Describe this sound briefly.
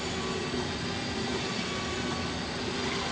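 LDPE plastic bag sealing and cutting machine running: a steady, dense mechanical noise with a constant hum and a thin high whine over it.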